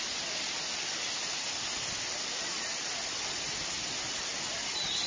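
A waterfall's heavy flow: a loud, steady rush of falling water. About four and a half seconds in, a brief high, wavering whistle-like tone sounds over it.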